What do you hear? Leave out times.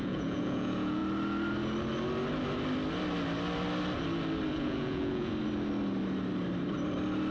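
Tour Modified race car's V8 engine at racing speed, heard from inside the cockpit.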